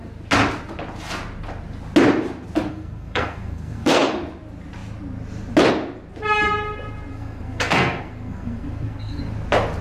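A series of about nine sharp knocks or bangs at uneven intervals, roughly one a second, each with a short ringing tail. About two-thirds of the way through there is a brief pitched sound.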